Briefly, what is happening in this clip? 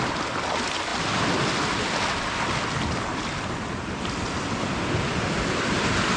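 Small ocean waves breaking and washing up over the sand at the water's edge: a continuous wash of foam that swells and ebbs.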